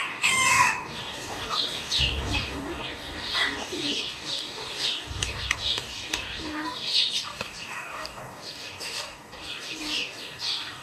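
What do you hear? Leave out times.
Black Orpington chickens calling in their pen.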